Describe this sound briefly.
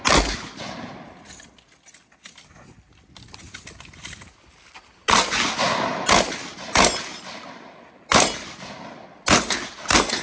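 Gunshots from a 3-gun competitor's firearms, fired in quick strings of two to six shots with short pauses between strings as the shooter moves between targets, each shot ringing out briefly after it.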